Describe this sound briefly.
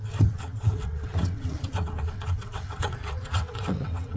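Small metal tool clicks and scrapes as a hex key works the bleed screw on an oil burner's fuel pump.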